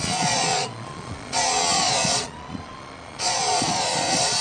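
Harbor Freight electric chainsaw sharpener's grinding wheel brought down onto a saw chain cutter three times, each pass a short burst of grinding. In each pass the pitch sags and comes back up as the motor slows under the load.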